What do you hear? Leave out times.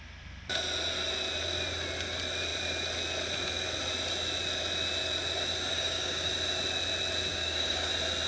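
Vehicle engines idling steadily while a car is winched sideways.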